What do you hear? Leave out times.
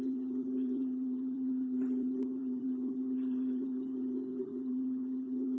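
A loud, steady drone of two held tones that does not fade.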